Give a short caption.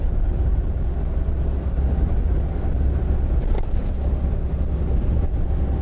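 Semi truck's diesel engine and road noise heard inside the cab while cruising on a highway: a loud, steady low drone with a faint steady whine above it.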